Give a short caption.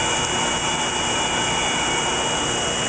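A machining center's multi-axis head drilling dowel holes in hard steel with a through-coolant drill, run at half speed and feed. It gives a loud, steady hiss of cutting and coolant spray over a thin high whine.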